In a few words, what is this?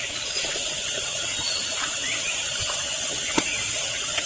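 insects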